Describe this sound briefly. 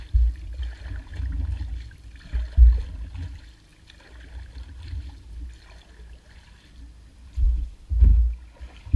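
Paddling a small narrow boat with a plastic paddle: water swishes and splashes with each stroke, and a low thump comes with every stroke.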